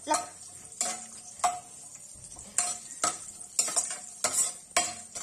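Cashews sizzling as they fry in ghee, while a metal spoon stirs them around a pan with repeated scrapes and knocks against the metal, about two a second.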